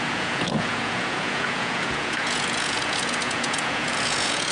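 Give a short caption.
Mamiya C330 twin-lens reflex camera.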